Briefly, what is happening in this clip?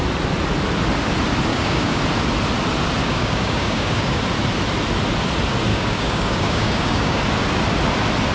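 Waterfall close by: a loud, steady rush of falling water with no pause.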